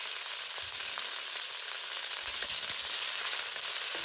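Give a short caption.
Sliced red bell peppers and onion sizzling steadily in hot oil in a steel wok, turned with a wooden spatula.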